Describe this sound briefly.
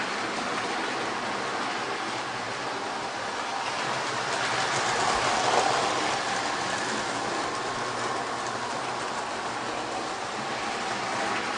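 Lionel postwar O-gauge toy trains running on three-rail track.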